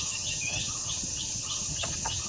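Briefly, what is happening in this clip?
Forest ambience.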